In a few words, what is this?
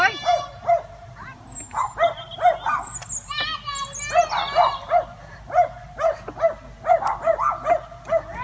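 dog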